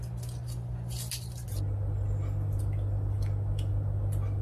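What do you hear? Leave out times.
A GoPro Hero 10 camera being lifted out of its plastic packaging tray and handled.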